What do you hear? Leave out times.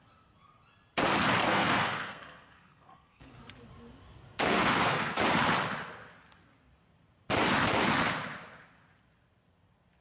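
Gunfire at a shooting range.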